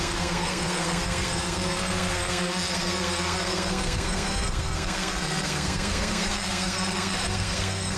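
Close-up steady hum and whine of a DJI F550 hexacopter's six electric motors and propellers while it hovers, picked up by the camera it carries.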